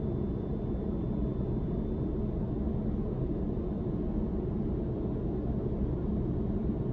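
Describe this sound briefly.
Steady rush of airflow and engine noise inside a Boeing 767-300's flight deck on final approach, even in level throughout.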